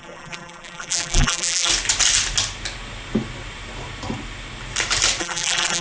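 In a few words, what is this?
pack wrapper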